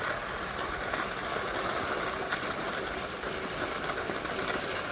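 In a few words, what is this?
skis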